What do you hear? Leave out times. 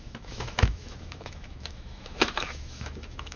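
Trading-card pack wrappers being torn open and crinkled by hand, with cards handled in between.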